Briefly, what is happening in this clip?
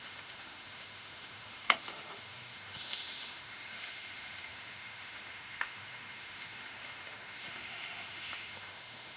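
Idli vadas sizzling steadily as they deep-fry in hot oil.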